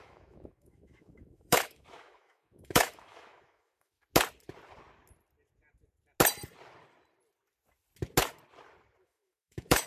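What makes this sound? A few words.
gunshot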